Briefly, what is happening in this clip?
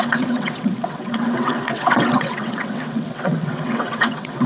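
A paddle dipping and pulling through harbour water: irregular splashes and drips, stroke after stroke, over a steady low hum.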